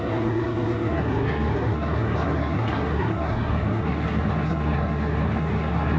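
A machine's engine or motor running steadily, a low even hum that holds one pitch, with a few faint metallic clinks.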